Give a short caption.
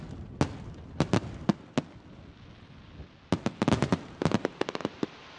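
Aerial firework shells bursting in a rapid, irregular series of sharp bangs.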